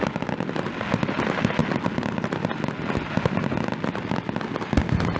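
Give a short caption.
Fireworks display.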